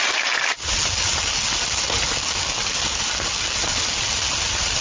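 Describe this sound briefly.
Food frying in hot oil in a wok, a dense sizzle full of crackles and pops.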